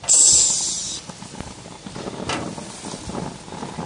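Hot dogs sizzling as they go onto the hot grate of a propane gas grill: a sudden loud hiss about a quarter second in that fades over the next second into a fainter sizzle.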